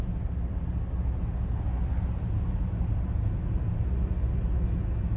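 Steady low rumble of engine and tyre noise heard inside the cabin of a Toyota driving at highway speed.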